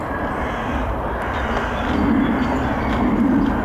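Crows cawing repeatedly, a little louder from about halfway through.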